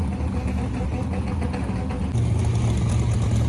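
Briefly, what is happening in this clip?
Car engine running steadily.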